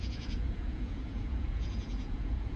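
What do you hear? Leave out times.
An insect calling in the night.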